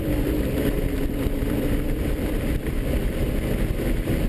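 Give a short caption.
2003 BMW 330i's 3.0-litre straight-six engine under hard driving, heard from inside the cabin over heavy road and wind rumble.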